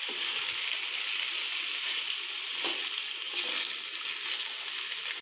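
Chopped beef and onions sizzling steadily in hot oil in a frying pan, stirred now and then with a wooden spoon. The sizzle cuts off suddenly near the end.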